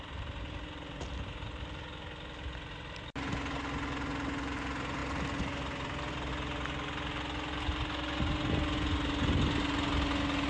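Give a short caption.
Isuzu NPR box truck's engine idling steadily, with low thumps on the microphone here and there.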